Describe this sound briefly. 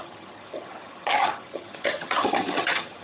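Rustling and scraping of a small canvas and craft materials being handled and turned on a wooden tabletop: a few short bursts.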